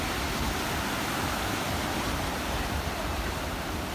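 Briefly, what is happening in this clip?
Small sea waves breaking and washing up on a sandy shore: a steady, even surf.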